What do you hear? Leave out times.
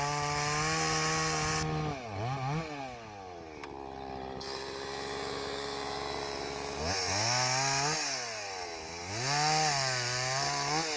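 Two-stroke Stihl chainsaw cutting brush, revved up and let fall back again and again, its pitch rising and dropping with each cut.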